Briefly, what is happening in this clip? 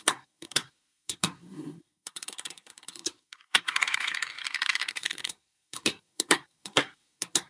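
Small magnetic balls clicking as they snap onto one another, one sharp click after another at an irregular pace. A few longer rattling stretches.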